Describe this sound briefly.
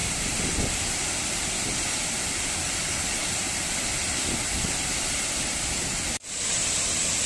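Athirappalli Falls, a large waterfall in heavy flow, making a loud, steady rushing noise of falling water.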